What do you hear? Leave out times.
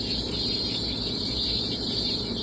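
Burger patties sizzling in a frying pan, a steady high hiss.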